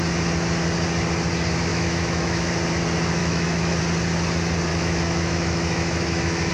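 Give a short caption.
Car ferry's engines running steadily underway: a low, even hum with a fast throb beneath it, over the hiss of water and wind.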